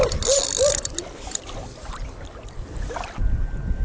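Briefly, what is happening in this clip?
Spinning reel clicking and whirring as a hooked fish is played.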